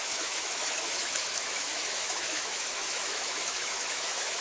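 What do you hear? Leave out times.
Shallow stream flowing and rippling over rocks, a steady even rush of water.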